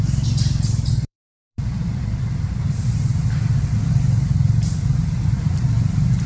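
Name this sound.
rumble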